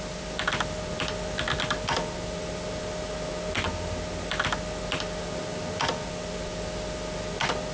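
Keys pressed on a beige desktop computer keyboard: irregular clicky keystrokes, some in quick runs of two to four and some single, with pauses between. A faint steady hum lies beneath.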